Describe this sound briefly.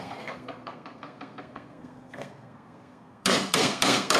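Hammer blows on a long steel punch set against a rusted electric PTO clutch clamped in a steel bench vise, coming in short runs of several quick strikes with a single blow in between, the metal ringing briefly after them. The tapping is meant to shock the seized, rusted pivot levers loose.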